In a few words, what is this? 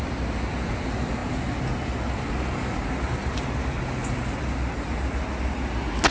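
ambient noise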